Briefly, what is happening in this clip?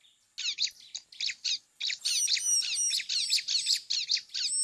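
Bar-winged prinia (ciblek) singing: fast runs of short, high chattering notes, broken by a few short pauses.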